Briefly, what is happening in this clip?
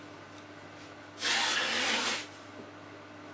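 Microwave oven running with a steady low hum while heating custard pudding.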